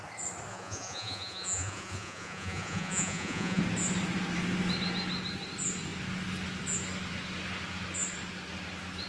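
Outdoor birds calling: a short high chirp repeated about once a second, with brief quick trills of a few notes, over a low rumble that swells in the middle and then eases off.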